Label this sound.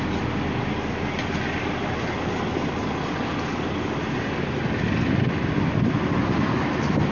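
bus engine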